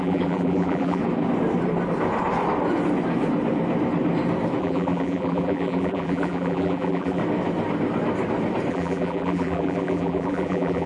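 Running noise heard inside the KuMoHa 221 motor car of a JR 221 series electric multiple unit: a steady rumble of wheels on rail and the car's running gear at speed. A brief higher-pitched sound rises above it about two and a half seconds in.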